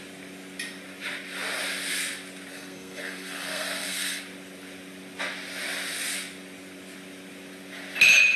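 Broom bristles swishing across a hard floor in a series of short sweeping strokes, with a sharp clack near the end. A steady low hum runs underneath.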